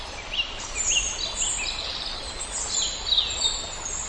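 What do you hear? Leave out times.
Flat paintbrush dragging poster colour across thick sketchbook paper and working paint in a plastic palette: short scratchy brush strokes at irregular intervals over a steady hiss.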